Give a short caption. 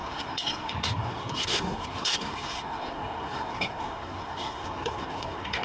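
Hand tools and parts being handled.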